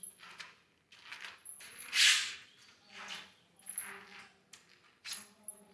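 Footsteps of woolen slippers on a polished tile floor, one noisy step about every half second to a second, the loudest about two seconds in. The slippers make a noise with each step, like children's noise-making footwear.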